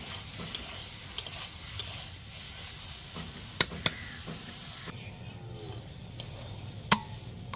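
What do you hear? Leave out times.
A metal spatula stirs and clinks against a wok of sizzling taro-leaf curry.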